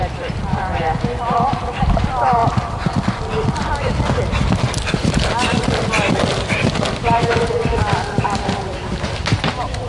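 Hoofbeats of an event horse cantering on turf, a run of dull thuds that are loudest about four and a half to six and a half seconds in, with people talking in the background.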